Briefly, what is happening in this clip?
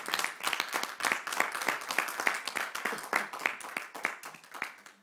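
Audience applauding.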